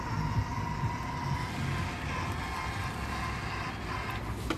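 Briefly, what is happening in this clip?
Ambrogio L60 robot lawn mower running on grass, its electric motors giving a steady whine as it drives and turns.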